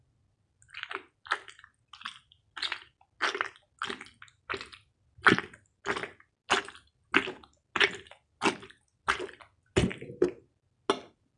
Sound effects > Objects / House appliances
LS - choking
Squishing a spoon into overcooked mac 'n' cheese in a bowl on the kitchen counter. Recorded on Honor 200 Smart.